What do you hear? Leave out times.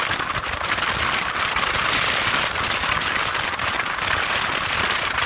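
Steady rushing noise of a motorcycle on the move, wind and road hiss over a low engine rumble, easing briefly about a quarter of a minute in.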